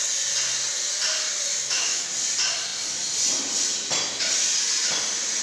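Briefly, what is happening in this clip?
Irregular hammer blows ringing out in a workshop, over a steady high hiss.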